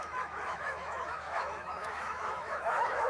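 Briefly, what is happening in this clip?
A sled dog team of Alaskan huskies yipping, barking and whining together in a dense, overlapping chorus, the sound of dogs excited and eager to run at a race start.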